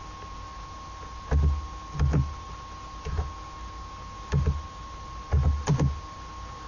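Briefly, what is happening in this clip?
Computer keyboard being typed on slowly.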